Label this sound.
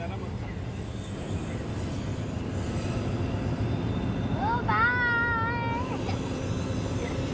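crane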